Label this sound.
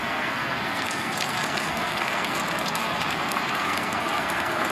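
liquid pouring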